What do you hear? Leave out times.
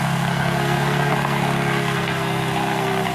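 Mercedes-AMG C43's twin-turbo 3.0-litre V6 cold-starting through an aftermarket Fi Exhaust system.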